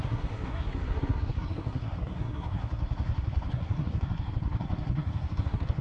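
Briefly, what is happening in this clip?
Motorcycle engine running steadily while being ridden, heard from the rider's position.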